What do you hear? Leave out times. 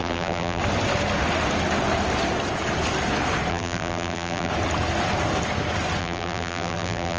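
Water rushing along the hull of a moving motorboat, with wind buffeting the microphone.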